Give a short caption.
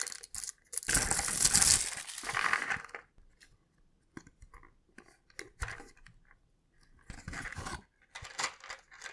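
Clear plastic shrink wrap on a small cardboard box being slit with a utility knife and torn off, in irregular bursts of crinkling, scraping and tearing, with the box handled in between.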